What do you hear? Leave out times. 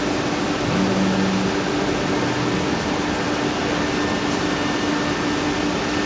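Jinan Quick K1325AT CNC router running steadily as its spindle carves a wood panel, giving a constant hum with a steady tone, mixed with voices of people talking.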